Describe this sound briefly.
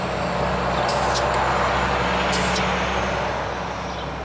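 A motor vehicle passing by.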